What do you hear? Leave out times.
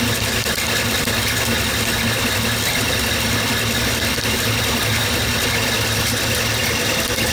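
Velleman K8200 3D printer running a print: a steady hum from its fans and stepper motors.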